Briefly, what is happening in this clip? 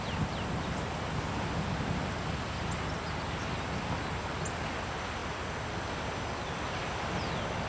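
Outdoor meadow ambience: a steady high-pitched insect drone over a soft constant hiss, with a few faint chirps scattered through it.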